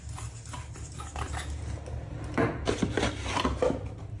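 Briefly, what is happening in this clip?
Scattered clicks and light knocks of hands at work: a glass light bulb being unscrewed from and screwed into its lamp holder, and a wall dimmer switch and its wires picked up and set down on a countertop.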